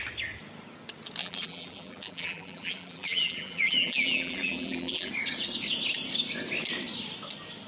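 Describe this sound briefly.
Birds chirping, with light clicks and clacks as miniature clay bricks are handled.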